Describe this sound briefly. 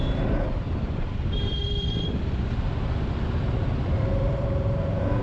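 BMW G 310 GS motorcycle's single-cylinder engine running on the road.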